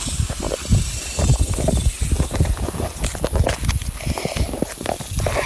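Phone microphone handling noise: irregular rustles, knocks and scrapes as the phone is moved about, over a low wind rumble.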